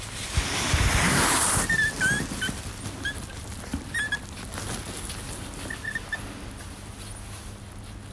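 An otter giving a string of short, high chirps and squeaks as it nuzzles and mouths a hand. A loud rustling comes about a second in, just before the chirps start.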